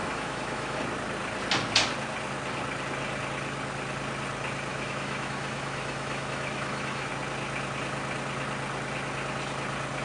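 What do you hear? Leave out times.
Tractor engine running steadily while it tows a pickup rolling on wheel dollies by a chain.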